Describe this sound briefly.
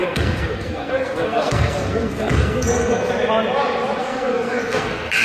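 A basketball bouncing on a hardwood gym floor, with players' voices echoing in a large gymnasium.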